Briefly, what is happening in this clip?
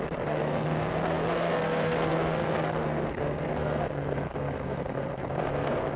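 Race car engine at racing speed, heard from inside the car over wind and road noise. Its note rises and falls as it accelerates and eases off, dropping briefly a few times.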